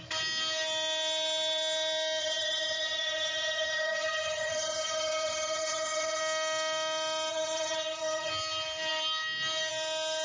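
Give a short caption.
CNC router spindle milling a wooden block with a high whine.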